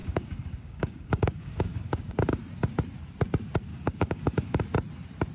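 Aerial fireworks display: shells bursting in a rapid, irregular string of sharp bangs and cracks, several a second, over a low rumble.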